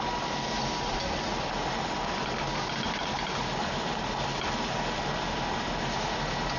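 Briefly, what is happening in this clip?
Steady bubbling and hiss of a pot of spaghetti at a rolling boil and shrimp cooking in a wok on a gas stove.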